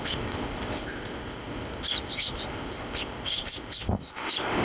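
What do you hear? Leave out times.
Eurasian tree sparrows giving short, scattered chirps.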